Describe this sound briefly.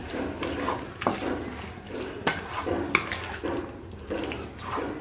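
Wooden spatula stirring and scraping thick, oily lemon pickle around a nonstick kadai, with a wet squelching scrape on each stroke.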